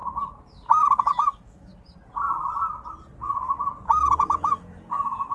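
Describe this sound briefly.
Zebra dove (perkutut) cooing.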